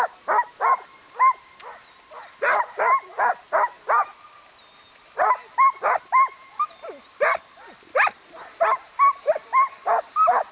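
Harnessed sled dogs barking, short sharp barks coming in quick runs of several at a time with brief gaps between, over a faint steady whine.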